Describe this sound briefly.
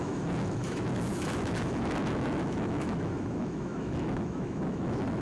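Wind buffeting the ride-mounted camera's microphone over the rumble and rattle of a small roller coaster's cars running along their steel track, very loud throughout.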